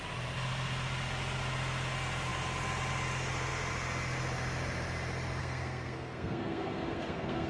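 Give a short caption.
JR East GV-E400 electric-drive diesel railcar running during shunting moves: a steady diesel engine hum.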